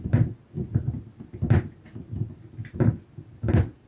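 Hard plastic and metal parts of a ring light stand knocking and clicking as they are handled and fitted together: a run of sharp knocks among lighter taps.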